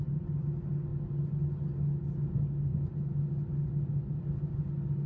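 Jet airliner's engines and cabin heard from inside over the wing while the plane taxis: a steady low hum over a constant rumble.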